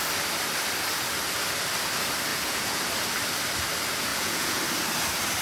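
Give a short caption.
Steady rush of a rockwork waterfall pouring into a pond.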